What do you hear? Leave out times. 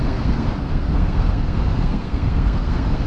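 Steady rush of wind over a riding microphone with road and engine noise beneath, from a Honda Forza 350 scooter moving at speed.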